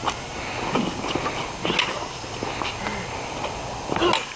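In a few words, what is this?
stick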